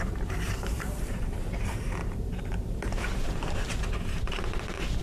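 Pages of a hardcover picture book being turned by hand: soft paper rustles and light taps, with a quick run of rustling about four and a half seconds in, over a faint steady hum.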